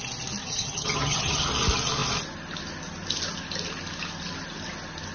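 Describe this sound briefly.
Water running from a bathroom sink tap and splashing over hands in the basin.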